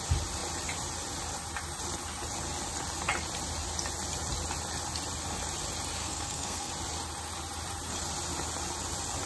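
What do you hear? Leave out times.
Jalebi deep-frying in hot oil and ghee: a steady sizzle of bubbling oil, with a few short sharp clicks as tongs turn the spirals in the pan.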